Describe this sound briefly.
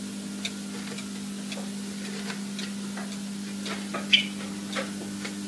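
Mechanical cuckoo clocks ticking faintly, the clicks of more than one clock overlapping unevenly, over a faint steady hum.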